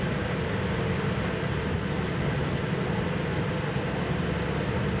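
Steady drone of the Joko Tole ferry's engines under way, mixed with the rush of its churning wake and wind blowing across the microphone.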